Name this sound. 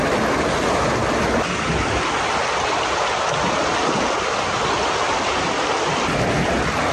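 creek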